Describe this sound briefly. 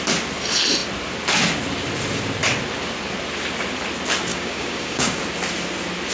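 Scattered clicks, knocks and short rustles of objects and packaging being handled, heard over a steady background hiss.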